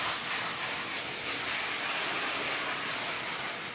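Cheesecloth being rubbed and dabbed over a wet glazed wall, a rough, high swishing rustle that swells and fades with each stroke.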